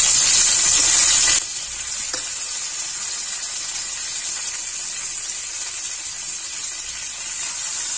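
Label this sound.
frying oil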